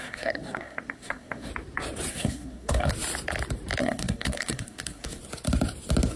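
Fingertips tapping and rubbing on a paper drawing card in a quick, irregular run of light taps and soft scratches. Heavier, deeper taps come in the second half.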